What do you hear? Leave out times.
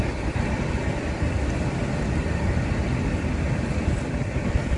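Steady low rumbling background noise.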